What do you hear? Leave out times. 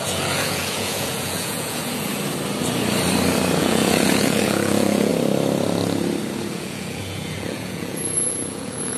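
Street traffic with motorcycles and cars passing.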